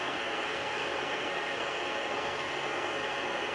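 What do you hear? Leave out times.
Blanchard 11-20 rotary surface grinder running steadily with no grinding going on: an even machine whir with a faint steady hum in it.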